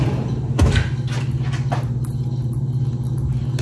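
Kitchen handling sounds over a steady low hum: one sharp knock about half a second in, then a few faint taps and scrapes.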